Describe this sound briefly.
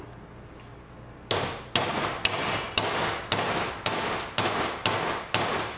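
A hammer strikes a seal-driver disc and shim, driving a radial axle seal down to depth in a Dodge half-ton front axle housing.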